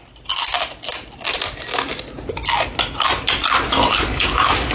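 Crunching and chewing of a butter air-fried crab leg bitten whole, shell and all: irregular sharp crunches that come faster in the second half.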